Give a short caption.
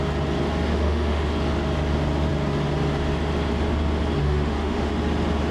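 Derette V1000 compact track loader's engine starting.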